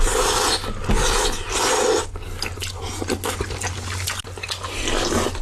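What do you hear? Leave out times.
Close-up eating sounds: chewing on mouthfuls of kimchi stew and bibimbap, mixed with many short clicks and scrapes of wooden spoons scooping from the stew pan and metal plate.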